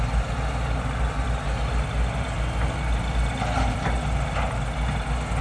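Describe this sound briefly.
Heavy diesel engines of tracked hydraulic excavators running steadily, with scattered clanks and knocks as the buckets dig into rocky soil.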